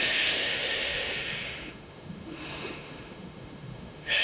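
A woman hissing out through her mouth with her tongue held close to the palate; the hiss fades out about two seconds in. A quieter breath in through the nose follows, and a second hiss starts near the end. This is a face-yoga breathing exercise, meant to activate the cheek muscles (zygomaticus major).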